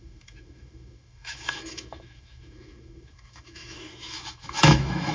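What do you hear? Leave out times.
Kydex holster with a pistol in it being handled: faint rubbing and scraping of the plastic.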